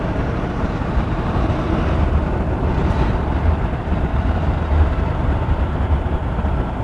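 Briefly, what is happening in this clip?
Street traffic.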